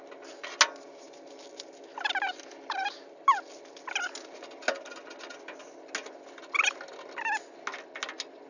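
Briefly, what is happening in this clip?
A cat meows briefly several times.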